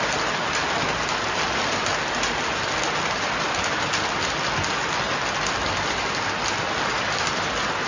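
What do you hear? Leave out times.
Model trains rolling on metal track: a steady rushing rumble of many wheels, with a constant patter of fine clicks.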